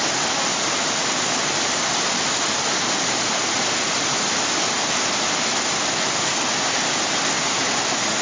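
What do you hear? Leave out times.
Small forest waterfall: many thin streams of water falling over a mossy rock ledge and splashing onto the rocks below, a steady, even rush with a bright hiss.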